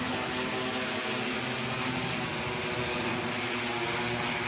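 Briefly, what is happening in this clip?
Agricultural spraying hexacopter drone flying overhead: a steady buzz from its six electric motors and propellers, with several pitches that waver slightly as the motors adjust speed.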